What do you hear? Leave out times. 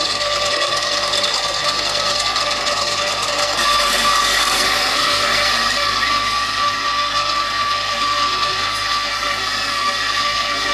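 Trespade electric meat mincer running steadily, its motor humming as it grinds pig's offal through a coarse plate.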